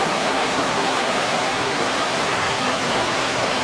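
Large barn fans running with a steady rushing noise.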